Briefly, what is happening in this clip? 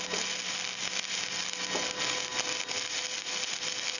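Pulsed stick-welding arc from an HTP Inverarc 200 TLP running 7018 rod: a steady, loud crackle and sizzle, with a thin steady whine underneath.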